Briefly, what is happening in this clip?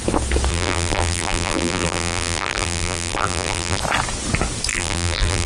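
Close-miked chewing of a cookie pie, with many small crunches and crackles of its crisp crust.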